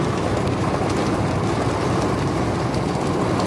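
Heavy storm rain and strong wind beating on a moving car, heard from inside the cabin as a steady, loud rushing noise with the car's road noise underneath.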